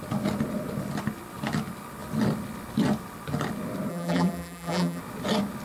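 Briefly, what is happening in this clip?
Metal palette knife tapping and dragging oil paint across a canvas: a run of short light taps.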